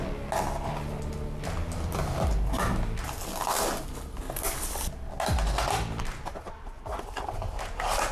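Clear plastic shrink-wrap being torn and peeled off a small cardboard box, crinkling with irregular sharp crackles, along with the handling of the cardboard.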